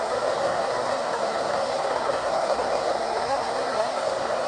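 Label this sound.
hair dryer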